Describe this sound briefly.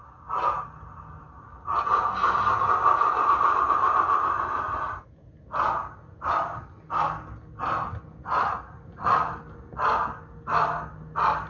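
Steam locomotive sound from a DCC sound decoder in a model of Southern Merchant Navy class 35004.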